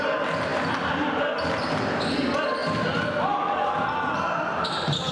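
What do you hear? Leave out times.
Live sound of a basketball game in a gym: spectators' voices and shouts, sneakers squeaking and a ball bouncing on the hardwood court, echoing in the hall.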